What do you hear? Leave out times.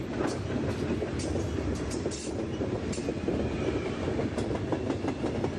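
Loaded steel coil cars of a freight train rolling past at close range: a steady, loud rumble of steel wheels on rail, with scattered clicks from the wheels over the rail joints.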